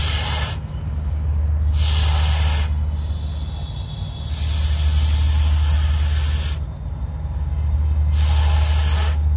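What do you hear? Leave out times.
A latex balloon being blown up by mouth.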